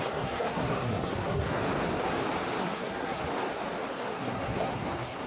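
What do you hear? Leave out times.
Wind blowing over the camera's microphone over a steady hiss of wind and sea.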